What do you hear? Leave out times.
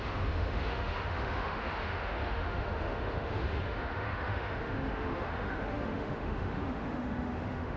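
Jet airliner engines: an Airbus A320-family jet rolling out on the runway after landing, a loud steady rush.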